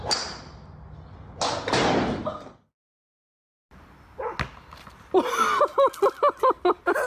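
A golf club's sharp crack on the ball, then a burst of noise. After a short silence comes loud laughter in rapid, evenly repeated bursts.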